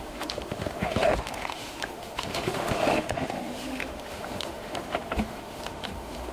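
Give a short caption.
A slotted spoon stirring and mashing thick boiled tapioca in a pot: soft, wet scraping with scattered sharp clicks of the spoon against the pot.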